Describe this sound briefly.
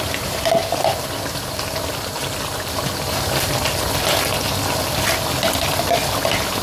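Chicken karahi frying in its sauce in a wok, a steady sizzle, with scattered clicks and taps as yogurt is spooned into the pan.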